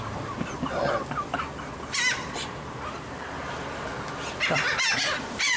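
Laughing gulls calling: one high, wavering call about two seconds in, then several more in quick succession near the end.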